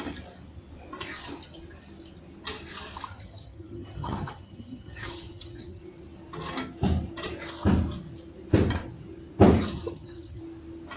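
A metal spatula stirring a wet curry in a kadai, scraping and knocking against the pan in irregular strokes about once a second. The thin gravy gives a sloshing, liquid sound.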